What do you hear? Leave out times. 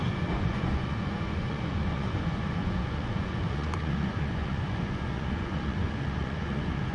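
Inside a Moscow Metro car stopped at a station: a steady low rumble while the doors are shut.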